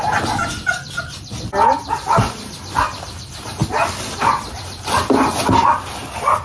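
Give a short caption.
Plastic packing wrap and foam crinkling and rustling as parts are unwrapped from a cardboard box, with a few short pitched sounds and sharp knocks over it.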